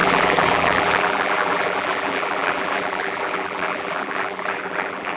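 Audience applauding, a dense clapping that slowly dies down toward the end.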